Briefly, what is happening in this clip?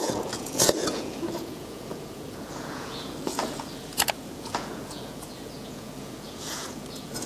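Chef's knife slicing green onions on a wooden cutting board: quick, irregular chops with a crisp crunch.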